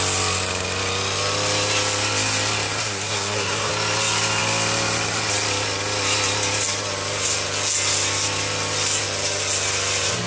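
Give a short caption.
Petrol brush cutter, a two-stroke engine carried on the back, running steadily while cutting grass and weeds.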